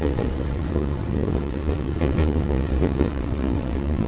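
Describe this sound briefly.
Cabin running sound of a JR 205 series 3100 subseries electric train: the traction motor and gear whine rises slowly in pitch as the train gathers speed, over a steady low rumble with scattered rail-joint clacks.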